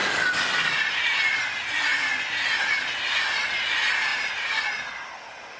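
An electric-hauled double-deck passenger train running past at speed, with wheels and rails rushing and several whining tones sliding down in pitch as it goes by. It is loudest at first and fades away near the end.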